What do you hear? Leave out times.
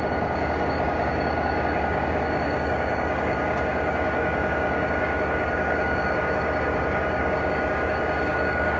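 EMD DDM45 diesel-electric locomotive's engine running close by.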